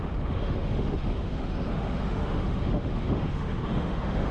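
Rescue helicopter's rotor and engine running steadily as it hovers near the ship, a continuous low rumble.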